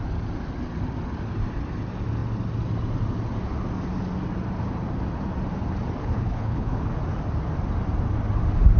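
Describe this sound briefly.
Steady low hum of a car engine idling, with a haze of traffic noise.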